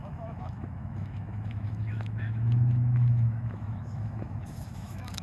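Distant shouts and calls of players during a pickup soccer game, with a few faint knocks, over a steady low hum that grows louder for about a second around the middle.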